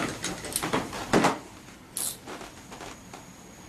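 Handling noise from fitting parts to a scooter's front end: a few knocks and bumps, the loudest about a second in, and a short high clink or rustle about two seconds in.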